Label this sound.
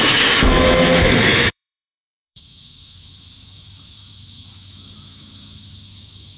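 sound effect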